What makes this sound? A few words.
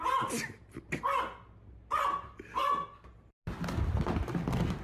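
animal call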